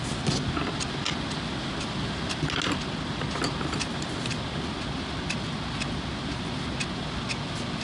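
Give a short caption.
Coloured pencils being handled and clinking against each other: a few sharp clicks.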